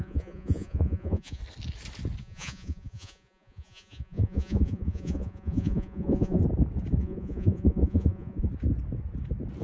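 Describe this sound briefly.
Wind buffeting the microphone in uneven low rumbling gusts, with the crunch of footsteps and small clicks as a hiker walks a grassy, stony mountain path.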